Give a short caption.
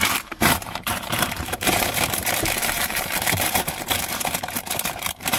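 Plastic bags and wrappers crinkling and rustling in irregular bursts as food is handled and unwrapped, with short quiet pauses between.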